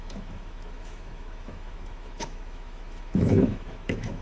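Hand tools working on a plywood shipping crate: a screwdriver picking at the lid with small clicks, then a loud clunk about three and a half seconds in, followed by a couple of sharper clicks, over a steady low hum.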